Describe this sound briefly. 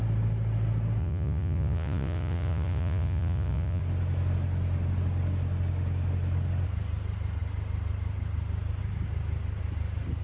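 Narrowboat's diesel engine running steadily at low speed, heard close by on the stern deck.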